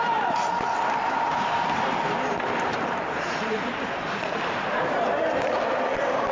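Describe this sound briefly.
Ice hockey in play: skates scraping the ice, sticks and puck clacking, and knocks against the boards.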